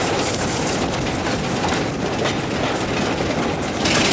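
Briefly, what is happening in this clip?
Class 26 locomotive's Sulzer 6LDA28 six-cylinder diesel engine working hard under power, heard from the carriage behind, with the train's wheels running on the rails.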